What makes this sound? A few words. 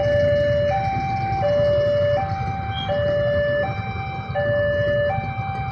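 level crossing alarm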